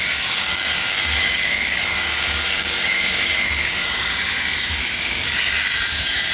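Electric dog grooming clippers running steadily, a constant buzz as they cut through the curly coat on a dog's leg.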